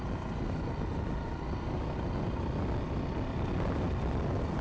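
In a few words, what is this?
motorcycle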